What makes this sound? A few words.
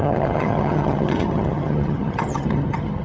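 lifting strap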